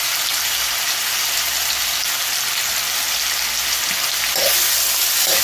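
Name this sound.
stir-frying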